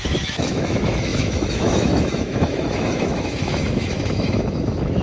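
A steady, low engine drone.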